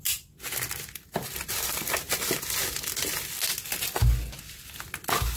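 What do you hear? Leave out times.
Plastic bubble-wrap packaging crinkling and tearing as it is slit with a folding knife and pulled open by hand, with frequent sharp crackles.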